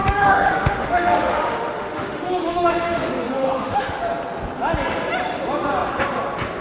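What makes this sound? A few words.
boxing match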